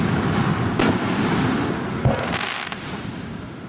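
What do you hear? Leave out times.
Aerial fireworks shells bursting.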